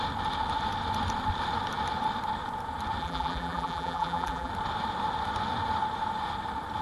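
Steady wind and tyre noise from a bicycle being ridden, with an even whine held at one pitch over it.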